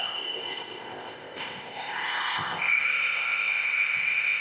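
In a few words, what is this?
scoreboard buzzer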